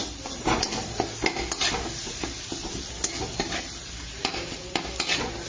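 A spatula scraping and stirring egg bhurji around a pan in repeated strokes, a few a second, over the light sizzle of the eggs frying in oil.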